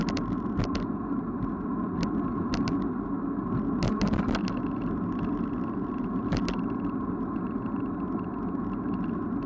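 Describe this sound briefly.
Steady rumble of wind and road noise from a moving bicycle, with sharp clicks or knocks at irregular intervals, sometimes several close together.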